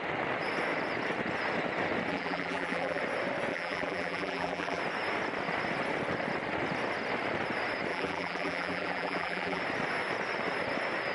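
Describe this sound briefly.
Steady wind rush buffeting the microphone of a camera on a moving BMW F700GS motorcycle, with the bike's engine and road noise underneath.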